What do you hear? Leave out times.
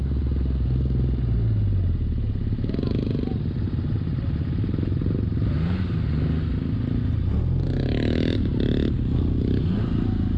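Off-road 4x4's engine running as it crawls along a rough, muddy track, with the revs rising and falling in slow swells several times.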